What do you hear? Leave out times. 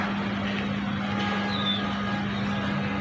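Steady low mechanical hum over an even outdoor background noise.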